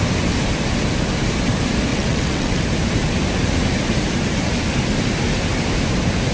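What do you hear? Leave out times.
Swollen, muddy floodwater rushing over a low weir, a steady, unbroken rushing noise.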